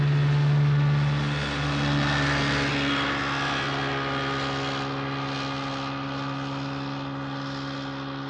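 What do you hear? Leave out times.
A 16-foot motorboat with a 40-horsepower engine passing by.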